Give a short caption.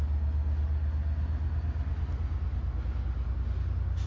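Diesel locomotive of a commuter train throttling up and pulling away.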